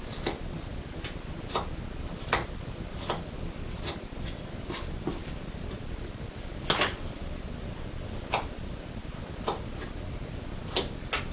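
Small carving knife making short slicing cuts into the pine bill of a wooden duck decoy: about fifteen crisp, irregularly spaced ticks, roughly one or two a second, the strongest about seven seconds in, over a steady low background hiss.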